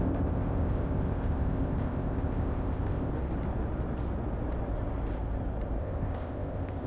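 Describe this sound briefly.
BMW R 1250 GS Adventure's boxer-twin engine running under way, mixed with heavy wind and road noise.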